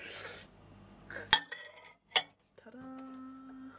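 A ceramic plate scraped into a ZIP microwave oven, then two sharp clicks as the door is shut and the dial is set. About three seconds in, the microwave starts its steady electric hum.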